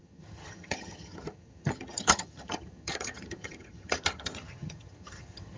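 Plastic Lego pieces clicking and clattering as they are handled and set down on a wooden table, in irregular bursts with one sharp click about two seconds in.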